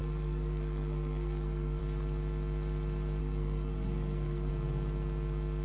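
Steady electrical mains hum: a low buzz with a row of higher overtones.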